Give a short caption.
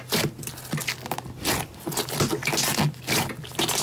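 Hands squeezing and kneading a thick mass of pink slime, with rapid irregular crackles and pops as air pockets burst and the slime squelches.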